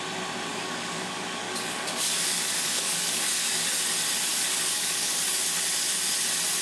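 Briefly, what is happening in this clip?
A portable generator runs steadily under load while a plasma cutter burns through a steel hold-down bolt.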